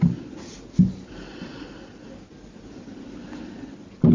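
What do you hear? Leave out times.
Red apples handled by fingers on a paper tissue: tapped, turned and set down, giving dull thumps.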